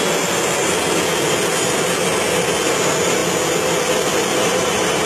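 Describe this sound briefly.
The helicopter turboshaft engine (Rolls-Royce Allison 250 gas turbine) of an MTT 420RR motorcycle running steadily.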